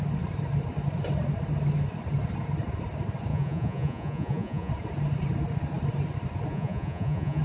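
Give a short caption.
Steady low drone of shipboard machinery in a ship's galley.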